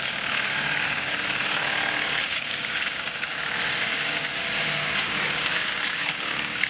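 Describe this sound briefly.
Kraffter tractor-mounted forestry mulcher shredding branches and brush, its rotor running under load behind the tractor's engine. A loud, steady mechanical clatter with frequent sharp cracks of wood being broken up.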